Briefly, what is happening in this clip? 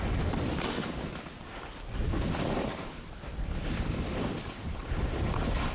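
Skis scraping and hissing over chopped snow in a series of turns, swelling and fading with each turn, with wind rushing over the microphone.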